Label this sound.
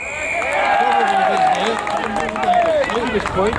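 referee whistle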